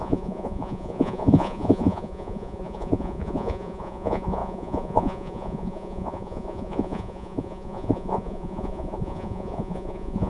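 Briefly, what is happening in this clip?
Suzuki Jimny crawling slowly over a rocky riverbed, heard through a dashcam: a steady low rumble of engine and tyres, broken by frequent knocks and clatters as stones crunch under the wheels and the body jolts.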